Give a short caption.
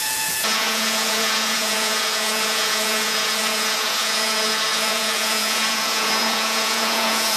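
A hand-held random orbital sander sands a hickory handle.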